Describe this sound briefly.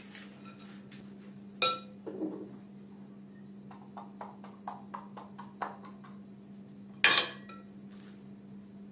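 Metal spoon clinking and scraping against a glass mixing bowl while stirring a filling.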